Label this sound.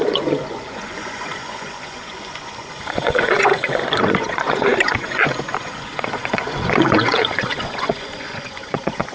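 scuba bubbles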